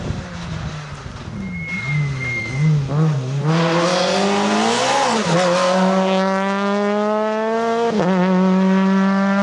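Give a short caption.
Rally car engines at full throttle, revving hard with the pitch climbing and dropping through gear changes as the cars pass.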